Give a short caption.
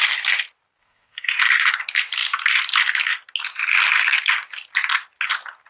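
Tissue-paper wrapping and a thin plastic bag crinkling and rustling in short bursts, with brief pauses between them, as a keyboard is unwrapped and slid out of its packaging.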